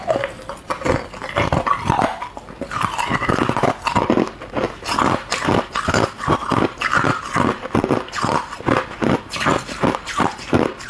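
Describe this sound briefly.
Hard clear ice being bitten and chewed close to a clip-on microphone.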